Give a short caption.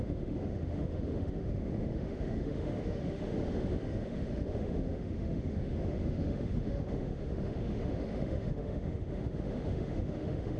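Wind buffeting the microphone of a helmet camera on a BMW F750GS motorcycle riding steadily at road speed, with the bike's engine running beneath it; the noise stays steady throughout.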